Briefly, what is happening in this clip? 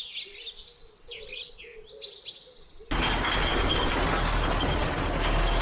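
Small birds singing in quick, varied chirping phrases.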